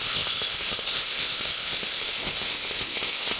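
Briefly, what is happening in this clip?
Vertical band sawmill blade cutting through a teak log with a loud, steady, high-pitched squeal.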